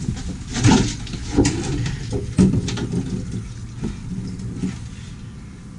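Knocks and scrapes of a greasy metal pan being worked loose and lifted out of a boat's bilge, with three sharper knocks about a half, one and a half and two and a half seconds in and handling noise fading toward the end.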